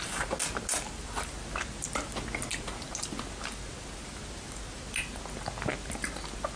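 Close-miked biting and chewing of a frozen fruit ice stick. Sharp bites come first, the loudest about half a second in, followed by scattered small chewing clicks and a quieter pause in the middle.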